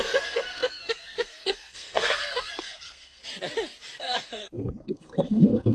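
A person laughing in quick repeated bursts, with higher voice sounds above. About two-thirds of the way through the sound changes suddenly to a louder, lower voice-like sound that rises and falls.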